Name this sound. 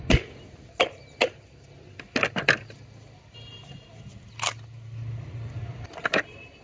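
coconut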